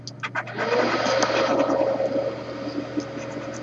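Scratching the coating off an instant lottery scratch-off ticket: a few light ticks, then from about a second in a steady rasping scrape as the crossword squares are rubbed off.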